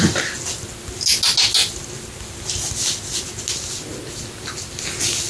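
A puppy playing on a disposable pee pad, its paper rustling and scratching under it: four quick, sharp scratchy strokes about a second in, then faint rustles and a single click.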